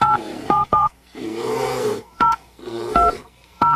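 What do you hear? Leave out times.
Touch-tone phone keypad dialing seven digits, each a short two-note beep.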